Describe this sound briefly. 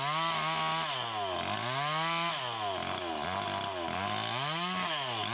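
Two-stroke chainsaw cutting through the limbs of a felled tree, the engine revving up to full speed and dropping back toward idle again and again.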